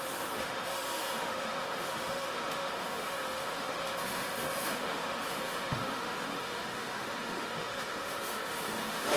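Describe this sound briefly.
A wood lathe spinning a long wooden blank while a hand-held turning tool cuts into it: a continuous rasping of the tool on the wood over a steady hum.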